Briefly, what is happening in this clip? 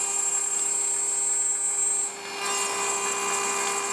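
A CNC 6040 router's spindle milling clear plastic sheet, with a steady high whine and cutting noise.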